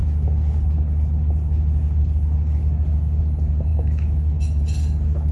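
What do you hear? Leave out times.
Steady low rumble, with a few light clinks of cutlery and plates as food is served at the table.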